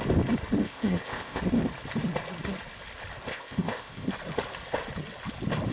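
Wind buffeting the microphone in irregular low rumbles, with water splashing from a swimmer's strokes.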